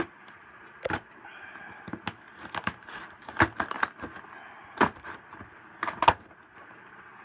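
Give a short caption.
Cardboard shipping box being opened by hand: packing tape worked loose at the seam, flaps pulled open and crumpled brown packing paper crackling, in irregular sharp cracks and crinkles.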